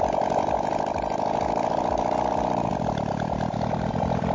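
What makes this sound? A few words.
kart engine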